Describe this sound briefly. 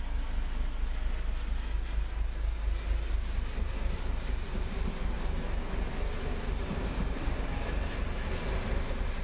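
Czech Railways class 749 'Grumpy' diesel locomotive, with its six-cylinder diesel engine, working under load as it pulls a train away from a standstill.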